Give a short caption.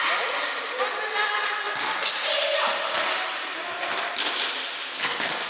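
Children calling and shouting during an indoor futsal game, with the ball kicked and bouncing on the court in sharp knocks several times.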